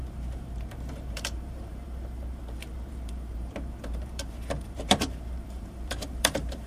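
Scattered plastic clicks and knocks of a 50-amp double-pole circuit breaker being hooked onto the bus of an electrical panel. Two knocks, about four and a half seconds in and near the end, are louder than the rest.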